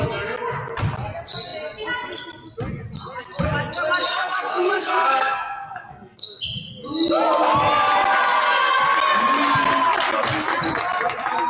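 A basketball being dribbled on a hardwood gym floor, with players and spectators shouting around it and echoing in the gym; the shouting grows louder and more continuous for the last few seconds.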